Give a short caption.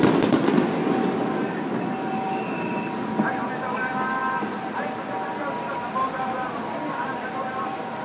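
Fireworks display.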